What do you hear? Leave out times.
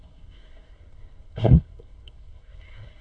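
Muffled water swishing and bubbling heard underwater as a swimmer moves through shallow sea water.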